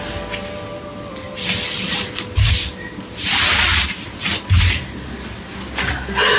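Soft thuds of bodies shifting on a foam floor mat, twice, with a hard breath in between, as a person is pushed forward into a straddle split stretch.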